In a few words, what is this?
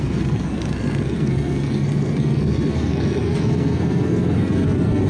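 car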